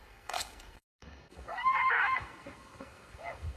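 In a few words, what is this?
dog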